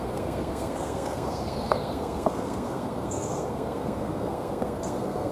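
Outdoor ambience: a steady low hiss with a few faint, short high chirps now and then, and two soft taps about one and a half seconds in.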